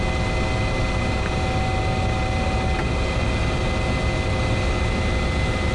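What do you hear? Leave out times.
Air handler's belt-driven centrifugal blower and its electric motor running steadily: a loud, even rush of moving air over a low rumble, with a few steady whining tones on top.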